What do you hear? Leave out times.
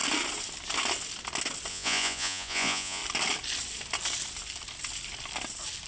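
Crushed-stone railway ballast being dug and scraped by hand tools around the sleepers.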